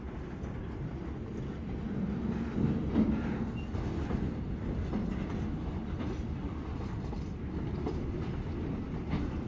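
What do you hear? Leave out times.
Freight cars of a work train rolling past on steel rails, with a steady rumble and irregular clicks as the wheels cross rail joints.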